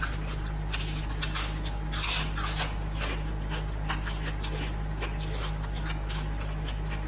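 Close-miked chewing and wet mouth sounds of people eating, in scattered short clicks and smacks, with a louder cluster about two seconds in, over a steady low hum.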